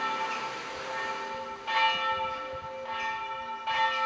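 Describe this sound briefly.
Church bells ringing a peal.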